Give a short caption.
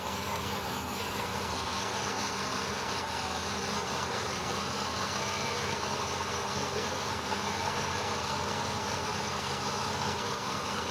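A van doing a stationary burnout: the engine is held at high revs while the rear tyre spins on the pavement, making a loud, steady, unbroken noise.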